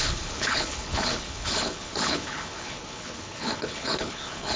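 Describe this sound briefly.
Threaded top cap of a 1950s Aerite foot tyre pump's barrel being unscrewed by a gloved hand.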